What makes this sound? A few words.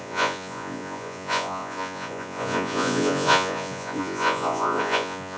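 frying pan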